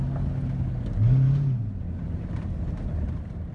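Pickup truck driving on a gravel road, heard from inside the cab: a steady low engine hum with tyre and road rumble, a few sharp knocks near the start, and a brief low swell that rises and falls about a second in.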